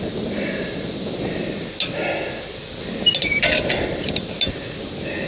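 A tower climber breathing heavily as he climbs a steel lattice tower. Sharp metallic clinks of his climbing hardware against the tower steel come once about one and a half seconds in, as a quick cluster in the middle, and once more near the end.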